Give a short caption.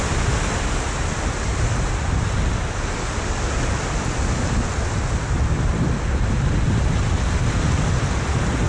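Small waves washing in over a shallow sandy beach, with wind buffeting the microphone as a steady low rumble.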